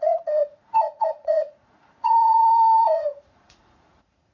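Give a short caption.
Whistled bird-call notes imitating birdsong. A long held note opens it.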